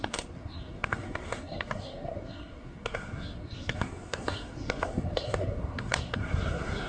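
Small electric motors and gears of an RC excavator working its arm and claw, with many sharp clicks and a wavering whine that is strongest over the last couple of seconds. A bird calls a few times in the background.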